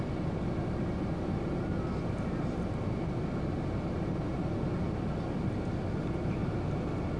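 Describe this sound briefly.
Steady low rumble of wind buffeting the microphone during snowfall, holding an even level throughout.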